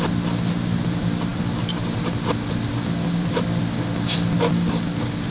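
Pen writing on lined notebook paper: faint, scratchy, irregular strokes as a phrase is handwritten, over a steady low hum.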